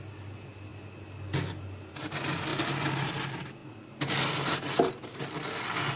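Plastic ruler scraping thick fluffy frost off a freezer's ceiling in two long strokes, with a sharp crack partway through the second.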